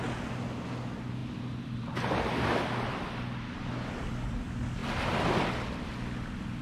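Surf washing onto a beach, with two waves swelling up and fading about one and a half seconds in and about four and a half seconds in, and wind on the microphone.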